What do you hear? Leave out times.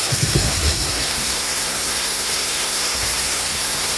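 Wufengqi Waterfall pouring down a rock face onto boulders, heard close up as a steady, loud rush of water.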